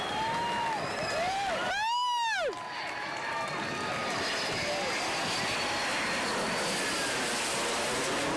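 Blue Angels F/A-18 Hornet jet flying over, its engine noise a steady rush with a sweeping, phasing sound about two seconds in. Voices of spectators are heard faintly under it.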